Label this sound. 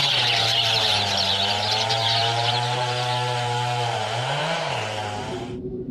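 drone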